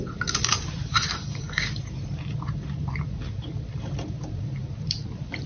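A person chewing a mouthful of butter popcorn: faint crunches, with a few sharper ones between about a half and two seconds in.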